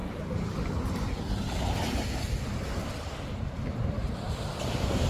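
Surf washing onto a sandy beach, swelling about two seconds in, with wind rumbling on the microphone.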